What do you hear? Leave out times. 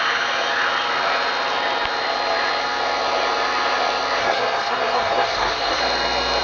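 Electric motor of a ParkZone Bf 109G RC model plane spinning its propeller on the ground, a steady whine with many tones.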